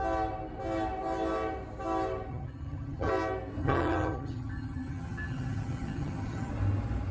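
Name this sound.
freight train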